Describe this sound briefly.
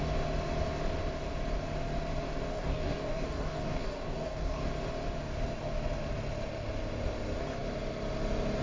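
Motorcycle engine running under way, holding a steady note for most of the stretch.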